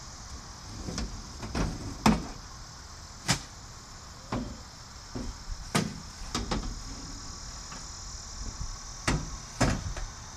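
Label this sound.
handling knocks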